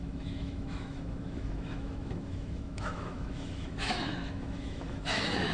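A person huffing and breathing heavily, a few breathy bursts with the loudest near the end, over a steady low hum.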